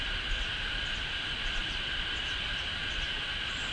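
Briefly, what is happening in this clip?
Outdoor ambience: a steady, high-pitched insect drone.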